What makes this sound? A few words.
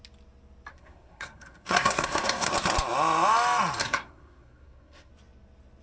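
impact wrench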